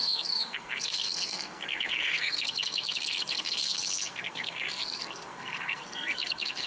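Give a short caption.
Calandra lark singing.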